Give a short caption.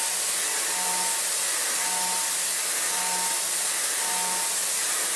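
DMG MORI CMX1100V vertical machining center high-speed milling a pocket in a metal block with a Sandvik end mill in a hydraulic holder: a steady high hiss of the spindle and cut.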